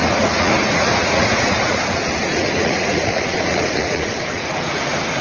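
Shallow rocky creek rushing steadily over boulders and small cascades.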